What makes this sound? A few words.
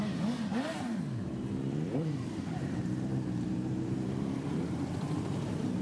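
motorcycles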